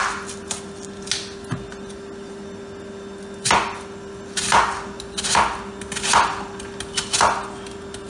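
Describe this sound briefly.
Kitchen knife chopping a white onion on a plastic cutting board.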